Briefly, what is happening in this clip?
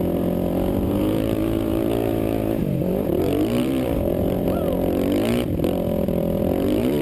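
Sport ATV engine running hard across sand, its revs rising and falling again and again as the throttle is worked.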